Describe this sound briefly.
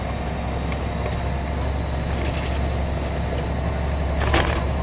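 Scania truck's engine running with a steady low drone, heard from inside the cab while driving slowly.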